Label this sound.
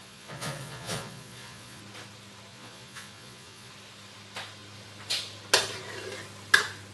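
stirring wok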